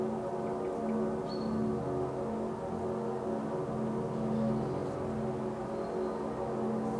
Das Kirchengeläut zum zweiten Advent mischt sich zu einem einzigen Klang, gehört von oberhalb der Stadt. Unterbrochen durch den 10-Uhr-Schlag der Moritzberger Kirchen. Strahlend blauer Himmel, etwa 0°C und Raureif.
Church bells on second advent mixed into one sound, heard from above the city. Clear blue sky, around 0°C, hoarfrost.
Recording: Zoom H2
Hildesheim, Germany, 4 December 2016